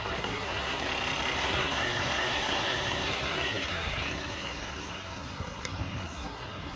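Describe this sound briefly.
Cummins diesel engine of a Peterbilt 386 truck idling steadily.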